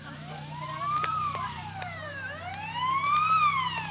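Police car siren wailing, its pitch rising and falling in a cycle of about two seconds, over a steady low hum.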